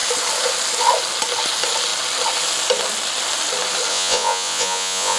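Chicken pieces sautéing in hot olive oil in a skillet: a steady sizzle, with a utensil scraping and clicking against the pan several times as it is stirred.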